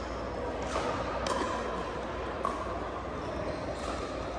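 Pickleball rally: a hollow plastic ball struck by paddles and bouncing, about five sharp pocks a second or so apart, each ringing briefly in a large gym hall.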